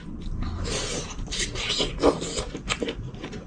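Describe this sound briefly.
Eating by hand from a metal tray: fingers scraping and mixing rice and food against the tray, with scattered clicks and light scrapes.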